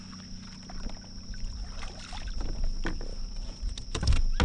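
Small redfish (puppy drum) being reeled up to the side of a kayak: over a steady low rumble, a rapid cluster of splashes and knocks starts about four seconds in as the hooked fish thrashes at the surface.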